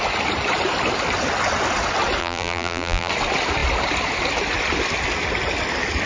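Small woodland stream bubbling steadily over its bed.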